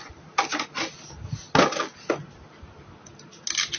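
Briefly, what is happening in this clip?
Hard plastic wireless computer mouse being handled and turned over among packaging: a few short clicks and clatters.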